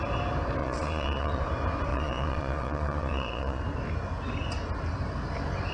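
Large tour-coach diesel engines running low and steady as the coaches maneuver, with a short high beep repeating about once a second over them.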